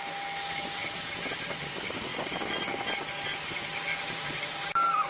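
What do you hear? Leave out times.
A VFD-driven, water-cooled 2.2 kW high-speed spindle whines steadily with several high tones, over the noise of a small tapered bit cutting a 3D relief in wood.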